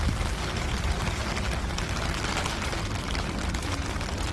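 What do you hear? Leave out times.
Steady rain falling on a rooftop garden's leaves and pots, an even hiss of drops.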